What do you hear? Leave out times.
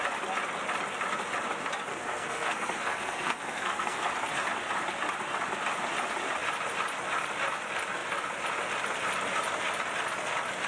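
Gernep Labetta rotary bottle-labelling machine running on a production line: a loud, steady mechanical clatter of many fast fine clicks.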